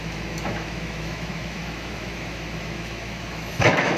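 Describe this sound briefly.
Excavator's diesel engine running steadily while its bucket presses a solid tyre down onto a wheel rim.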